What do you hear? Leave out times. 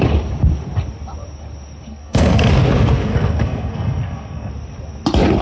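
Fireworks shells bursting overhead.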